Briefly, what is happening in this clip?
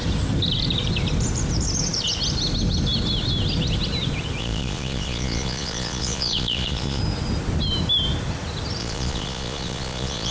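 Several small songbirds singing and calling in overlapping chirps and trills, over a low steady rumble.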